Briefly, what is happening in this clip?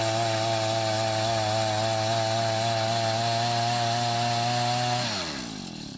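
Engine of a petrol earth auger running at high, steady revs.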